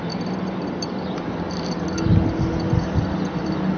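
Small, irregular metallic clicks and ticks from the Reyrolle TJV protection relay's mechanism as its hand-worked lever, geared to the induction disc, moves the trip linkage toward the contacts. A low steady hum runs underneath, with a couple of dull low thumps about two and three seconds in.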